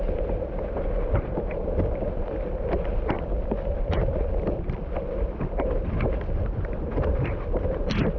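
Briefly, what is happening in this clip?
Mountain bike riding down a dry dirt trail: wind rumbling on the action-camera microphone, tyres running over dirt and rocks, and the bike knocking and rattling over bumps.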